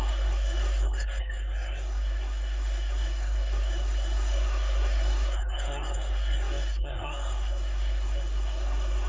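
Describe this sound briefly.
Steady electrical mains hum, a strong low drone with a stack of steady higher tones above it, that does not change or stop.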